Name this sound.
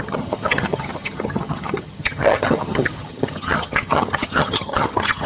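eating noodles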